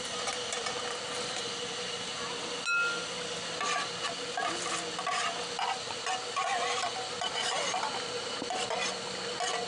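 Metal spoon stirring acorn meal into boiling water in a metal canteen cup to make acorn coffee, with repeated scrapes and clinks against the cup's sides. One sharper clink rings briefly a little past two and a half seconds in.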